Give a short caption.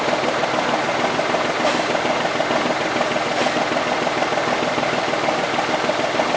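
Cummins KTA600 inline-six turbo diesel in a 1975 Dodge Big Horn, just fired up.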